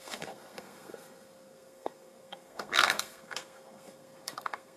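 Small plastic clicks and taps as a plastic action figure and its snap-together base tiles are handled and set on a table, with a louder short scrape about three seconds in. A faint steady hum runs underneath.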